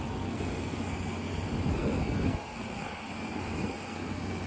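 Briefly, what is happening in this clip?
John Deere row-crop tractor engine running steadily under load as it pulls a PTO-driven pull-type combine through the field.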